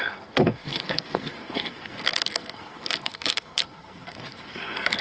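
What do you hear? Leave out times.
Tip of a fixed-blade Aitor Combat Tec knife stabbing and prying into a wet dead conifer log.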